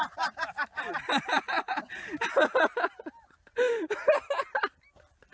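People laughing and exclaiming, with quick rhythmic voice bursts over the first few seconds and more broken bursts later.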